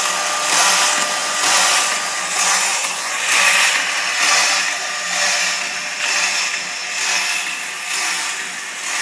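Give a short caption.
Yarn abrasion testing machine running.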